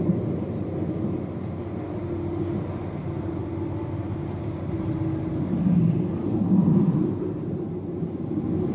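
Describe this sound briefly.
Interior running noise of a Bombardier/Alstom TNG low-floor tram travelling along its track.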